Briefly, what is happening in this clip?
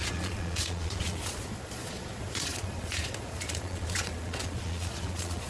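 Deck of Wild Kuan Yin oracle cards being shuffled by hand: faint, scattered flicks and taps of card edges at irregular intervals, over a low steady hum.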